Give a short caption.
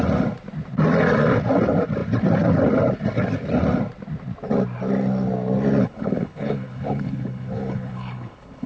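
Brown bear growling and roaring.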